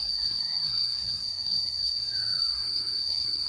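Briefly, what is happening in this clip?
An insect trilling on one steady, high-pitched tone, over a low rumble.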